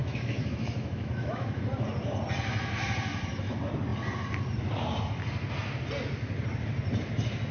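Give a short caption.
Outdoor ambience in an open city plaza: a steady low rumble with faint voices of people nearby.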